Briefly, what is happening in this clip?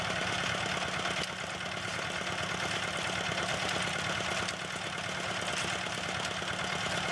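Engines of a tracked water-well drilling rig running steadily under load while the hole is drilled, with a few brief dips in level.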